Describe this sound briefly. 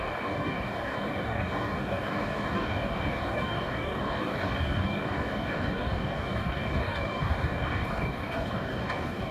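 The movable dam's gate hoist machinery running steadily, a constant rumble with a high steady whine and faint metallic ticks over it, as a dam gate is lowered.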